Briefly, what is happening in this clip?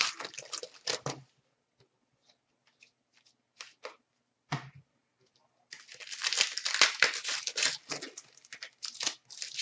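Trading-card pack wrappers being torn open and crinkled, in four bouts of crackling with scattered light clicks from cards being handled in between.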